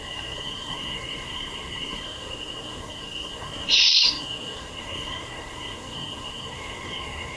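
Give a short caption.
Great horned owls at the nest.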